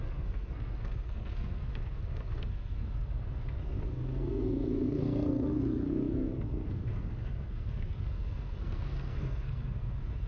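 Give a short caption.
Motorcycle riding along a street, with the engine running and wind rushing over the microphone.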